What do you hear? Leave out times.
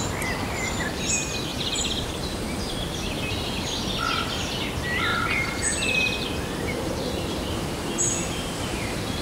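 Small birds chirping and calling over a steady background hiss.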